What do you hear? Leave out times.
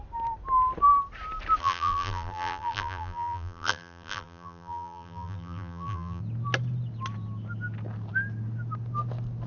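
Someone whistling a wandering tune, with a few sharp clicks in between.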